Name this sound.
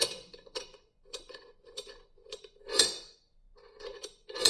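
rifle receiver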